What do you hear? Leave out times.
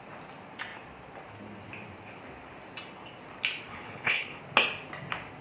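Wet mouth sounds of eating saucy pork ribs by hand: lip smacks and chewing as fingers are sucked clean.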